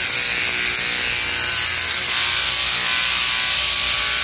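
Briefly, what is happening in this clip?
Mechanical sheep-shearing handpiece, driven by a jointed drive shaft, running steadily without a break as its cutter works through the fleece.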